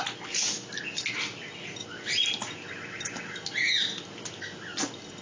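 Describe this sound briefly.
Puppy pawing and splashing in a ceramic water bowl.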